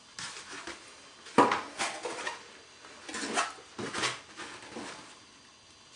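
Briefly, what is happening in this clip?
Foam model airplane parts being handled and moved on a work table.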